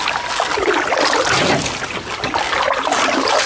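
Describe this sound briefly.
Water splashing and lapping, an irregular run of small splashes and drips.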